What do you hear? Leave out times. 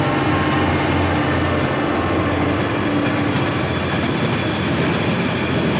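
Narrow-gauge freight train passing close by.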